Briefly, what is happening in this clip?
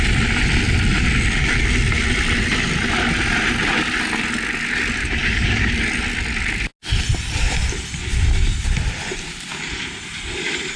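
Mountain bike rolling over a rough dirt trail: steady tyre and rumble noise with occasional knocks and rattles over bumps.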